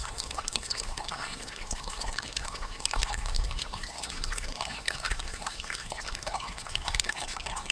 Horní Benešov, Česko - Flowing water